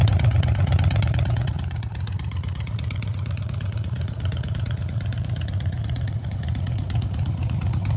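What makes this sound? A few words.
motorcycle engine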